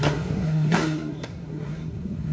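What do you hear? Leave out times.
A steady low motor hum whose pitch drifts slightly.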